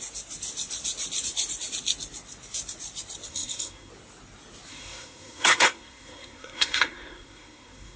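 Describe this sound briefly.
A coloured pencil being sharpened.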